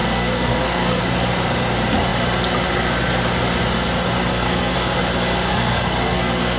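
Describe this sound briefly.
Steady electric motor hum with a constant machine drone, from the drive motor of a magnetic roller separator running, with a few faint ticks.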